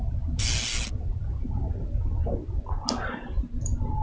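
A short hissing puff on the close microphone about half a second in, like breath, then a few faint clicks near the end over a low steady hum.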